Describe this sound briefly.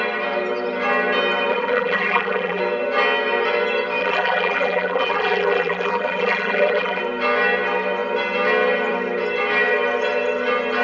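Several church bells ringing together in a continuous peal, one strike following another so quickly that their tones overlap and ring on.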